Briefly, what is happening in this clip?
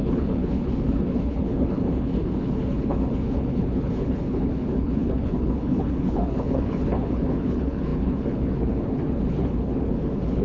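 Steam locomotive rolling slowly during a shed shunt, heard from between its frames beside the inside motion: a steady low rumble with a few short squeaks and clicks.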